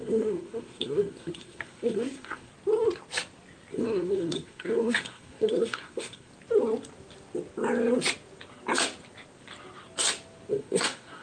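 Small dog growling in short grunts while rolling and squirming on its back on carpet to scratch an itch, broken by several sharp sneezes.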